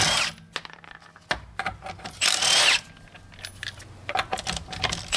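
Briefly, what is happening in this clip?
Milwaukee FUEL cordless impact wrench hammering in about six short bursts, spinning the lug nuts off a car wheel one after another.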